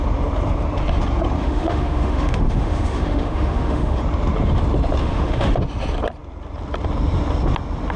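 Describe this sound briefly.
Wind buffeting the microphone on the open deck of a ship under way, over a steady low rumble from the ship.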